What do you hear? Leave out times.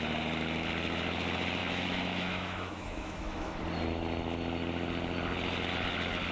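Caterpillar 3406E diesel in a heavily loaded semi truck, heard through 6-inch stacks and an Aero Turbine 5050xl muffler. Its exhaust note falls in pitch again and again as the rpm drops.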